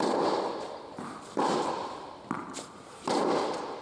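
Tennis ball struck hard by a racket in a rally: three loud, sharp hits about a second and a half apart, each trailing a long echo from the indoor hall, with a lighter tap of the ball between the second and third.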